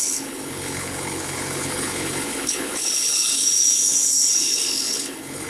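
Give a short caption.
Bench grinder motor running steadily while a steel bolt tip, held in locking pliers, is ground against the wheel into a cone shape.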